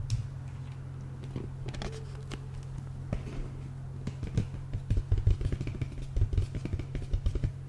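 A blister-packed slime toy handled, then tapped quickly and irregularly with the fingertips on its plastic blister and cardboard backing through the second half, over a steady low hum.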